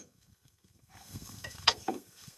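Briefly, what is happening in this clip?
Hand tools clinking and knocking on metal engine parts during teardown. Scattered single sharp metallic strikes.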